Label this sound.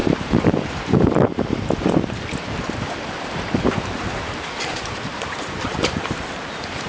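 wind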